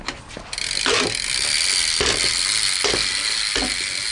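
Ratcheting of a BMX drivetrain: a fast, steady clicking buzz, like the rear hub's pawls freewheeling, begins under a second in as a pedal is turned on with a pedal wrench. A knock comes about once a second from the wrench strokes.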